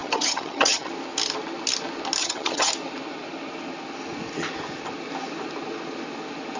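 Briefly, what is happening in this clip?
8 mm ratchet socket wrench clicking as it backs off a nut on an electric water heater's element flange.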